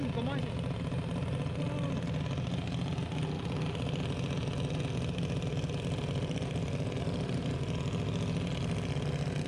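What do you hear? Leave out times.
Race car engines at a drag strip. A steady engine drone runs first.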